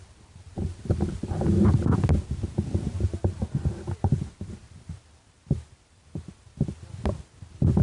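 Irregular low rumbling and thumping, with two sharp clicks about two and seven seconds in.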